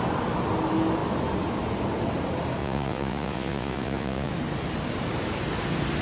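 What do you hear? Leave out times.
Steady roadside background noise: a constant hiss and low rumble with no distinct events.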